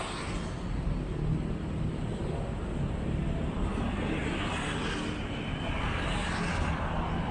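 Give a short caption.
City street traffic.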